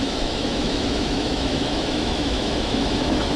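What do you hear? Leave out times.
MaxxFan Deluxe 6401K roof vent fan running with a steady whir.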